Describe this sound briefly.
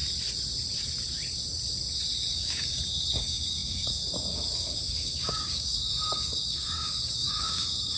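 Steady, high shrilling of an insect chorus.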